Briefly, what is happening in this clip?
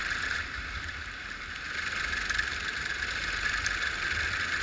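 Go-kart engine running steadily at racing speed, heard on board with wind rumbling on the microphone.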